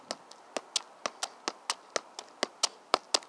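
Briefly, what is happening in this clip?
Soccer ball being juggled off the feet.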